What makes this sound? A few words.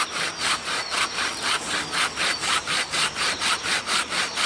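hand saw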